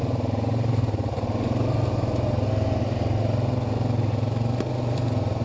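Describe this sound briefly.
2012 Honda Rancher 420's single-cylinder engine running as the ATV rides along a dirt trail at low speed.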